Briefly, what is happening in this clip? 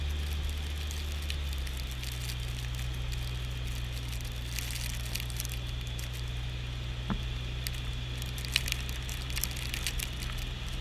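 Jeep Wrangler driving slowly on a sandy dirt road, heard from low beside the front tyre.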